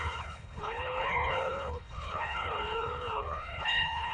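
Newborn Belgian Malinois puppies crying: several faint, high mewing squeaks with wavering pitch, overlapping one another.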